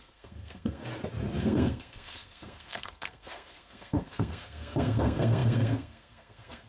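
A wooden chair being carried and set down on a wooden plank floor: two stretches of its legs bumping and scraping on the boards, with a few sharp knocks between them.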